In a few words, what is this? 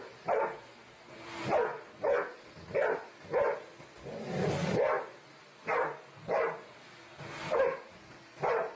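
dog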